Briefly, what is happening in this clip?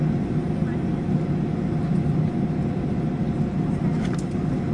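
Steady hum and rush of an Airbus A321-211's CFM56 jet engines heard inside the cabin over the wing, with a steady tone running through it, while the aircraft moves on the ground.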